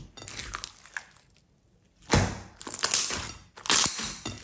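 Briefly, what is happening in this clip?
Hands squeezing, folding and stretching a large mass of thick, glossy slime: wet squelching with quick irregular runs of clicks and crackles, broken by two short pauses.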